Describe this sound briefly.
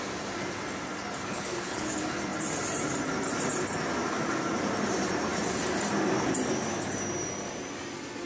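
Serkon MN1 Mini Master tubular fabric spreading machine running: a steady mechanical whir from its drive and feed rollers.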